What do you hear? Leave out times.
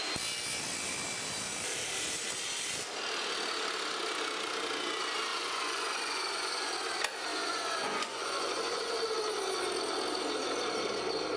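Hercules 14-inch abrasive metal chop saw cutting steel: a continuous grinding with whines that fall slowly in pitch as the wheel slows.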